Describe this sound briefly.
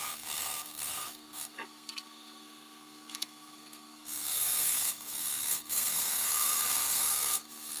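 Wood lathe running with a steady low hum while a turning tool is pressed against the spinning black walnut sphere.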